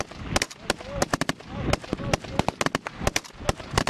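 Rifle fire from several guns, single shots and short strings of shots, irregular, several sharp cracks a second. Voices shout faintly between the shots.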